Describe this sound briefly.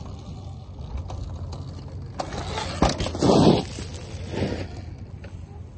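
Sur-Ron electric dirt bike hopping a rock on gravel.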